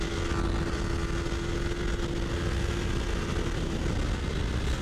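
Motorcycle riding at speed, with heavy wind rush on the microphone over the rumble of the ride; a steady engine note holds and drops away about four seconds in.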